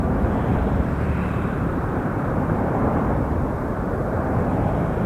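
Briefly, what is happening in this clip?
Wind rushing over the microphone of a camera on a moving cyclist, mixed with road traffic going by.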